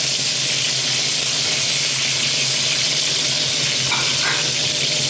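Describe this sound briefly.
Qeema-stuffed bitter gourds shallow-frying in about half a cup of hot oil in an aluminium frying pan: a steady sizzle.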